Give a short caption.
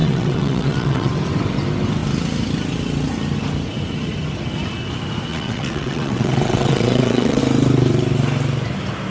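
Street traffic with engines running past.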